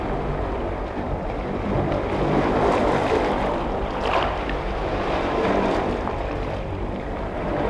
sea waves heard from metal tube of a traffic sign
7 September 2013, 18:57